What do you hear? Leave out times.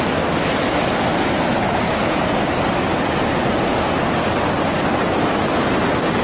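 Ocean surf breaking and washing up the beach: a steady rushing.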